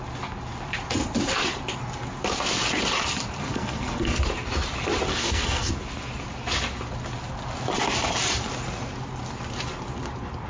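Packaging being handled during an unboxing: intermittent rustling of plastic and cardboard with a few sharp knocks and clatters, the loudest about seven and a half seconds in.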